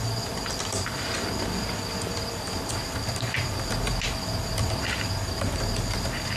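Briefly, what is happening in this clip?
Computer keyboard keys being typed one at a time.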